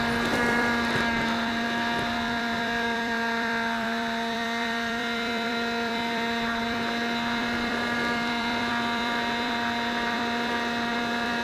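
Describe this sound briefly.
A radio-controlled model aircraft's motor and propeller, heard from its onboard camera.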